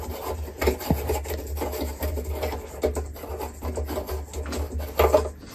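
A light bulb being unscrewed by hand from a ceiling light socket: a continuous scratchy rubbing with small clicks as the screw base turns in the socket, over a low handling rumble. The rubbing stops shortly before the end.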